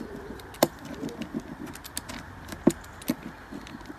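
A small hand roller (brayer) rolled under pressure over thin paper on a table, pressing the paper onto an inked leaf to transfer the print. Irregular clicks and rattles, the sharpest about a second in and twice more near three seconds.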